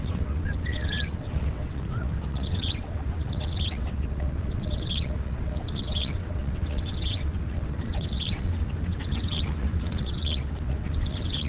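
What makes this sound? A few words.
bird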